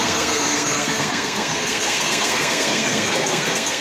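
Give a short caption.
Express passenger coaches rushing past at speed: a steady rush and rattle of wheels running over the rails.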